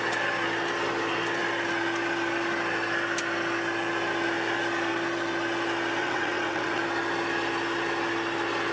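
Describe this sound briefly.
A small vehicle's engine runs steadily while it is driven slowly over a dirt track.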